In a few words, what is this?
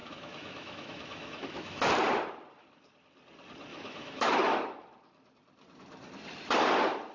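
handgun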